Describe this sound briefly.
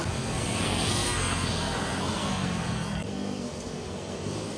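Motor vehicle engines running, heard in overlapping stretches that swell and shift in pitch as they pass by.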